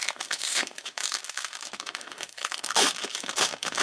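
Foil wrapper of a Topps baseball card pack crinkling and tearing as it is handled and opened, a dense run of crackles and rustles that is loudest about three seconds in.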